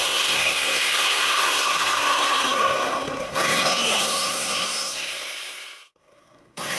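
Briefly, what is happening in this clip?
Mitre saw running and cutting a thin wooden strip into short pieces.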